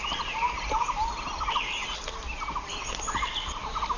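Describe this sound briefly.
Tropical forest ambience: birds calling and chirping over a steady, quickly pulsing insect chorus and a thin high insect whine.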